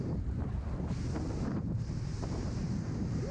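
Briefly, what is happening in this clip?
Steady, loud wind rushing over a camera microphone during a tandem parachute descent under an open canopy.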